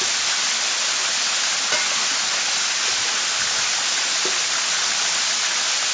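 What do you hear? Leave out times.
Running water of a mountain stream, a steady rush.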